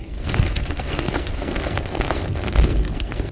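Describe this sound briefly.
Hands crushing and crumbling chunks of reformed gym chalk, a dense crunchy crackle mixed with soft, dusty grinding as the pieces break down to powder.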